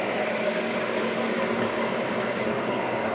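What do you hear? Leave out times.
Hand-held immersion blender running steadily in a tall beaker, puréeing baked eggplant with walnuts, garlic and vinegar into a cream while olive oil is drizzled in.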